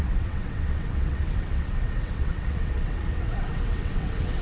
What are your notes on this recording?
Sitting under a tree, Environmental sounds, Traffic Sound, Binaural recording, Zoom H6+ Soundman OKM II